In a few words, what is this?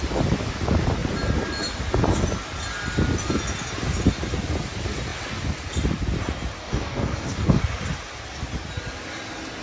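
wind chime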